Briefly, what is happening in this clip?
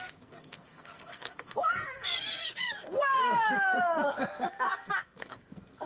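A flock of gulls calling as they squabble over thrown food.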